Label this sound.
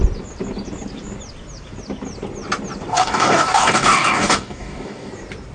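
dishes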